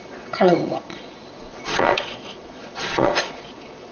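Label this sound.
knife chopping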